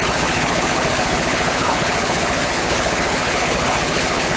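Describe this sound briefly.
A sawmill's powered log saw running steadily while mahogany logs are fed through it by hand, a loud, even machine drone mixed with the saw cutting the wood.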